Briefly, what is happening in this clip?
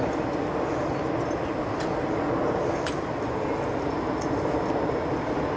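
Steady outdoor background noise, a low even rumble with no distinct source.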